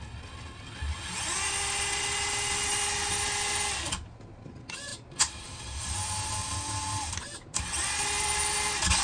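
A FMS FCX24 1/24-scale crawler's electric motor and gear drivetrain run with the wheels off the ground, giving a steady whine. The throttle is applied three times: for about three seconds, then briefly, then again near the end.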